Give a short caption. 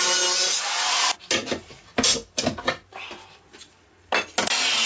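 Angle grinder cutting a steel plate.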